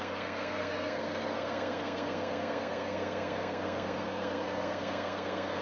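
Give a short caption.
Minneapolis-Moline tractor engine idling steadily.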